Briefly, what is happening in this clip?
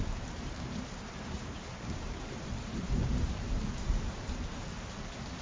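Steady rain falling.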